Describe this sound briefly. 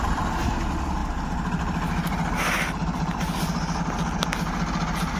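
Tractor diesel engines idling steadily, a Farmtrac 45 and a Ford 3600 standing together in a sugarcane field.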